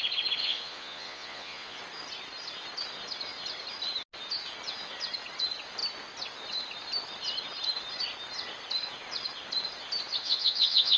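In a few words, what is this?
bird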